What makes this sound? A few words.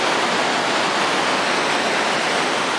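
river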